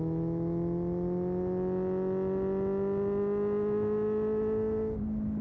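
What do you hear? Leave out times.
Suzuki GSF 600 Bandit's inline-four engine running through a Leo Vince SBK aftermarket exhaust while riding.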